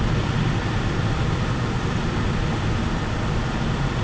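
Cabin sound of a SEAT Leon Cupra 300's turbocharged 2.0-litre four-cylinder cruising at a steady speed: an even low engine drone with tyre and road noise.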